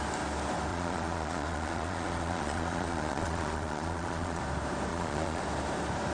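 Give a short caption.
A motor tour boat under way at speed: a steady low engine drone under the rush of the wake and wind buffeting the microphone.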